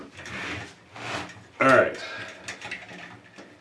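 Hands handling wires and a pair of wire cutters inside a sheet-metal fluorescent light fixture: short rustles early on, then a few light metallic clicks, with a brief spoken "All right" about two seconds in.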